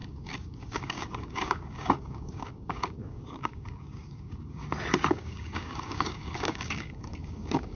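Clear plastic packaging and paper instructions of a pumpkin-carving kit crackling and clicking as they are handled and opened, with irregular short crackles and a denser, louder stretch about five seconds in.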